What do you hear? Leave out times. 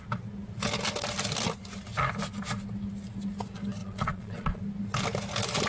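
A deck of oracle cards being shuffled and handled by hand: irregular spells of cards sliding, riffling and clicking against each other, over a faint steady hum.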